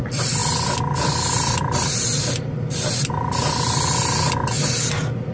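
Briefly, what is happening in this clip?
Airbrush hissing as it sprays primer, with the air cutting off briefly several times as the trigger is let go and pressed again. A compressor hums steadily underneath.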